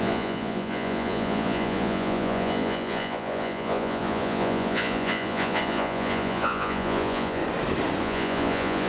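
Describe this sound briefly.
Three-car R62A subway shuttle train pulling into a curved station over a steady rumble.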